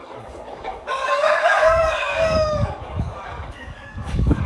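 A rooster crows once, a single drawn-out call lasting about two seconds, starting about a second in. Low dull thumps follow near the end.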